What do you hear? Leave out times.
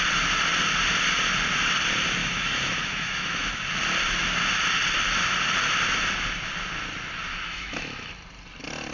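Dirt bike engine, heard from the rider's helmet camera, revving hard along the track and backing off the throttle a few times.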